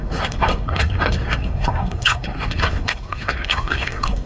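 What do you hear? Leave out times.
Close-up eating of crispy battered fried food: bites and chewing with a dense run of sharp crunches.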